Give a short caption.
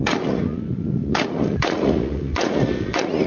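Rifle gunfire outdoors.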